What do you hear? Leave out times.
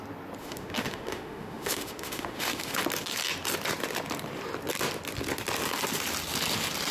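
Clear plastic shrink wrap being torn and peeled off a phone's cardboard box, crinkling.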